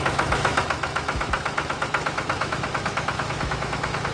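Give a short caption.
Tractor engine running steadily with a rhythmic knocking beat.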